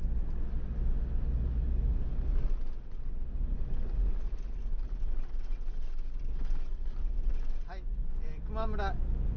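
Steady low rumble of a camper van on the move, heard from inside the cabin: engine and tyre noise on the road. A brief voice cuts in near the end.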